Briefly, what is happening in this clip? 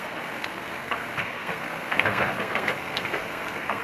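A person eating and chewing: small wet clicks and smacks scattered over a steady hiss.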